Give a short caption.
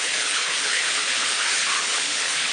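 Shower running: a steady hiss of water spraying down in a tiled shower stall, unchanging throughout.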